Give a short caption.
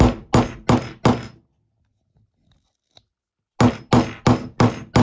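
A claw hammer striking a metal hole-punch tool, driving it through a hardcover book's cover and pages to cut a grommet hole.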